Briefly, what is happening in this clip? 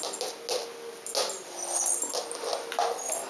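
Small bells on the tips of a felt jester's hat jingling in short, irregular tinkles as kittens paw and tug at it, with light knocks and rustles of the fabric.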